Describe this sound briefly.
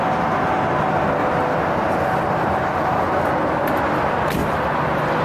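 Steady outdoor traffic noise from a nearby freeway.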